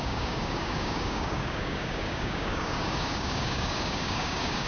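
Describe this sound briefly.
Steady rush of fast, turbulent river water churning out below dam gates in a heavy current.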